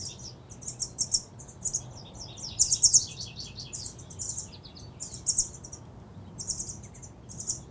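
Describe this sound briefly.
Small songbirds chirping.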